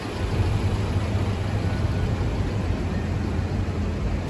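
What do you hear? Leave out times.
Road traffic on a city street.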